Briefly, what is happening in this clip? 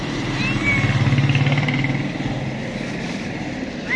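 Tortoiseshell-tabby cat meowing.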